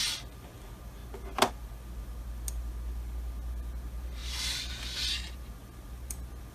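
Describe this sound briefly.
A hand working a computer mouse at a desk.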